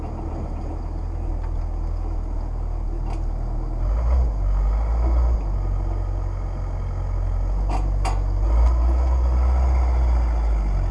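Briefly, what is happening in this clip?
A small vehicle's engine running as it drives slowly, with a heavy low rumble from the camera mounted on its rattling metal body.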